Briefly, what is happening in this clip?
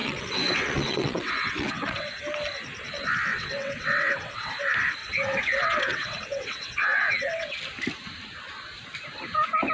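Birds calling and chirping around a farmyard in many short, separate calls.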